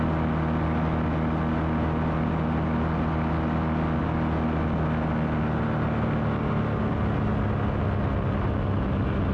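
Light aircraft's engine and propeller drone steadily in flight, and the engine note shifts about two-thirds of the way through.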